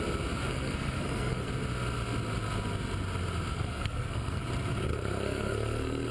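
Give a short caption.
Motorcycle engine running at road speed, its pitch rising and falling several times with throttle and gear changes, over steady wind noise on the microphone.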